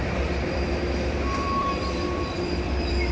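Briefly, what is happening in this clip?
MBTA commuter rail train of bilevel coaches running alongside the platform.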